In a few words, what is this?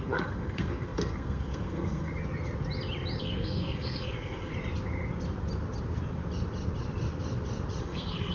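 songbird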